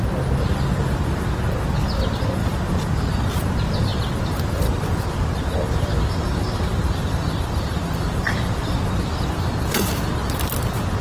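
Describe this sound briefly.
Outdoor backyard ambience.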